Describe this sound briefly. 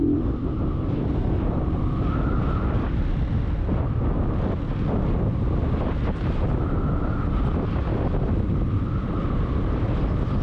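A motor vehicle driving, with steady engine and road rumble.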